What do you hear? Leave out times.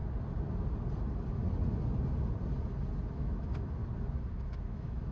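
Steady road and wind noise inside a 2022 Honda Insight cruising with the sunroof open: a low, even rumble of tyres and air.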